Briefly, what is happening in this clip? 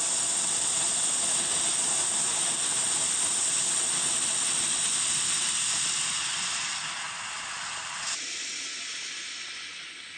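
Small oxy-propane brazing torch (H01-2) burning with a loud steady hiss of gas and flame that starts abruptly.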